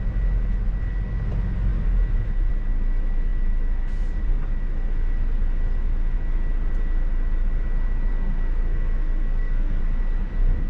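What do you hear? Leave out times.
Mercedes-Benz city bus driving, heard from the driver's cab: steady engine and road rumble with a thin high whine.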